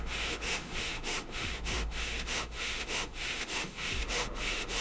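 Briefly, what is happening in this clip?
Panel saw cutting through a small piece of wood, a steady run of quick, even back-and-forth strokes as the blank for a plane's throat insert is cut down to size.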